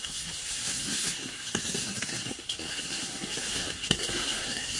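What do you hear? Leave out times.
Sliding over snow on a descent: a steady hiss of the base running on snow with small scrapes and crunches, and wind rumbling on the helmet-mounted camera, growing louder as speed picks up.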